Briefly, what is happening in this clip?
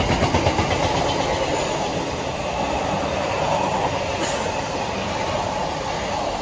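Container wagons of a freight train running past at speed.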